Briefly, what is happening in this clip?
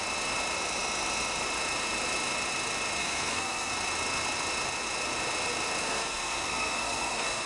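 Zayer KF3000 CNC bed mill running, a steady machine drone with several high, even whining tones over it and a low rumble that swells and fades.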